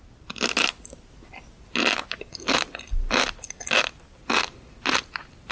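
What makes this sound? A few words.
chewing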